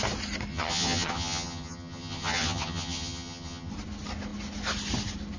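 Pages of a handmade paper junk journal being turned and flipped, a few soft paper swishes and rustles, the loudest about a second in, over a faint steady hum.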